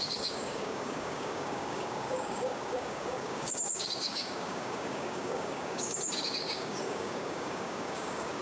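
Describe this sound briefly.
A bird calling repeatedly.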